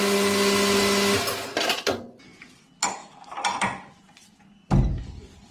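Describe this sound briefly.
Metal lathe running steadily with a hand file held against the spinning aluminium piston.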